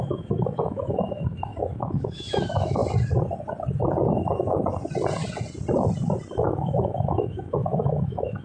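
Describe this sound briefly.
Road noise inside a moving car: a continuous, uneven rumble from the tyres and body, with a few brief hissing swells.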